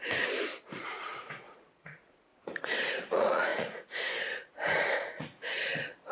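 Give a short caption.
A woman breathing hard and fast.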